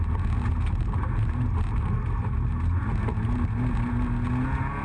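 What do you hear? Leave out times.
Rally car engine heard from inside the stripped, caged cabin, driven hard at high revs, its pitch rising again and again as it pulls.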